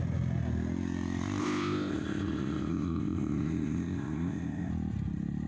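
Motocross dirt bike engine at racing revs. It is loudest as the bike passes close about two seconds in, its pitch rising then falling, and its note then carries on steadily as it rides away.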